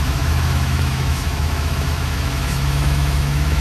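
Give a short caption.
Ford E-450's 7.3-litre gasoline V8 running steadily at about 2,000 RPM to circulate fresh oil just after an oil change.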